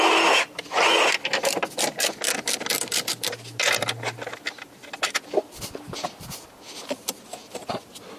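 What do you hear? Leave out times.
Scattered metal clicks, clinks and knocks from working on a Wood-Mizer LX55 bandsaw mill with its blade covers open: tools and hardware being handled as the band blade is slackened to be changed.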